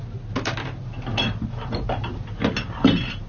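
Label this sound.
weight plates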